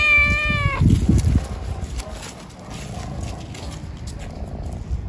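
A cat meows once, a single call of about a second that starts slightly higher and settles a little lower, followed by a few soft thumps.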